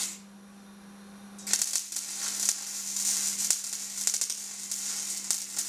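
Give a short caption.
MIG welder tack-welding steel angle-iron legs.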